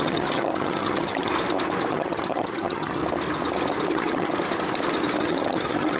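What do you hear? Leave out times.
Roundhouse Elsa live-steam garden-railway locomotive running, its exhaust chuffing rapidly over a steady hiss of steam.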